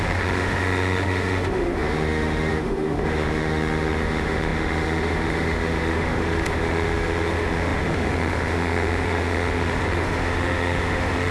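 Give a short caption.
Yamaha MT-15's 155 cc single-cylinder engine, fitted with an Akrapovic full-system exhaust, running loud under way.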